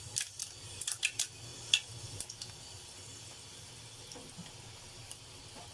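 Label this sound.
frying oil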